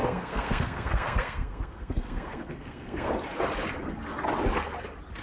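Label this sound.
footsteps in mud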